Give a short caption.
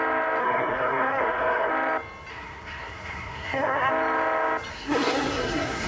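BNSF diesel locomotive's Nathan K5HL five-chime air horn sounding the crossing signal.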